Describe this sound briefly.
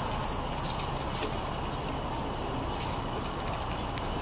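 Songbird calls.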